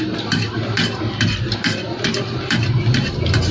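Fork and knife clicking and scraping against a plate as pancit canton noodles are cut up, a string of irregular sharp clicks, about two or three a second.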